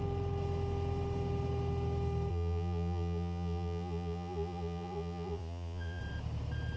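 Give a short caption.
Light aircraft's audio airspeed-cue tone sounding over the steady drone of the engine and propeller.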